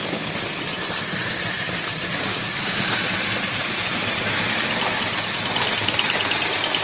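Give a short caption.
Hornby 00-gauge model locomotives with 0-6-0 chassis running on the track with their wagons: a steady whirr of small electric motors and fine rattling of wheels on the rails, swelling and fading gently as the trains come near and go by.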